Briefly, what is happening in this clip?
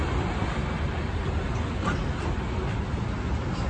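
Heavy diesel semi-trailer trucks driving past, a low engine rumble with road and tyre noise.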